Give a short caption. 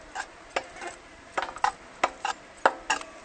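Metal tongs clicking and scraping against the inside of a cast-iron camp oven as spent charcoal briquettes are picked out and the ash raked over during a coal change.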